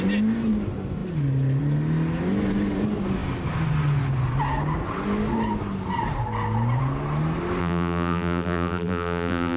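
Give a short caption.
Drift car's engine heard from inside the cabin, revving up and falling back over and over through the slides, with the tyres squealing and skidding.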